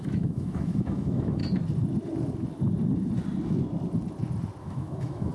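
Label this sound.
wind noise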